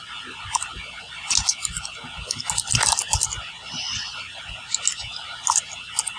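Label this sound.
keyboard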